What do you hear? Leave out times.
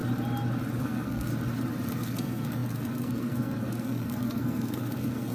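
Steady low mechanical hum with a whir, unchanging throughout: the smoker's fan running while the brisket cooks.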